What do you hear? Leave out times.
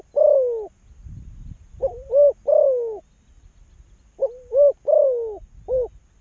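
Spotted dove cooing.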